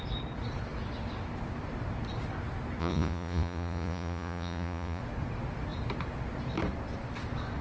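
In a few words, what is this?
plastic part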